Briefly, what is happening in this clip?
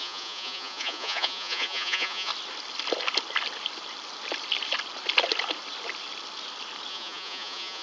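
Garden hose spray nozzle hissing steadily as it sprays onto wet soil and a muddy puddle, with frequent short taps and splashes from hens pecking in the puddle.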